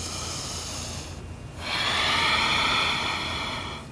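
A woman's audible breathing held in a yoga pose: two long breaths, one at the start and the next about two seconds in.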